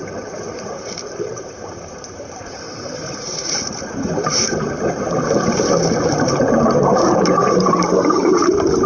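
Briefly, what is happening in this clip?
Underwater bubbling and gurgling of scuba divers' exhaled air bubbles rising past the microphone.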